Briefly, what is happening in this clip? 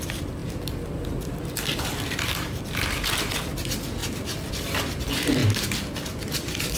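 Tissue paper crinkling and rustling as hands press and fold it down onto a canvas frame, in uneven bursts.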